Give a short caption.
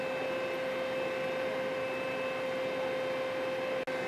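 A steady hum: one constant, unwavering high-pitched tone with fainter steady tones above it, with a few faint ticks late on.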